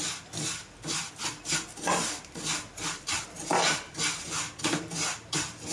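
A spatula stirring and scraping dry vermicelli roasting in ghee in a frying pan: faint, quick scraping strokes, about three a second.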